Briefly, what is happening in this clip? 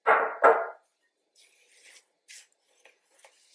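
A silicone spatula stirring and scraping buttery digestive biscuit crumbs around a ceramic mixing bowl.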